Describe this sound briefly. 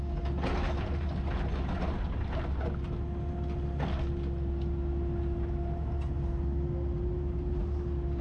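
Excavator's diesel engine running steadily, heard from inside the cab.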